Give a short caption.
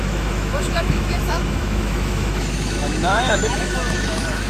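Steady low rumble of idling engines that grows gradually louder.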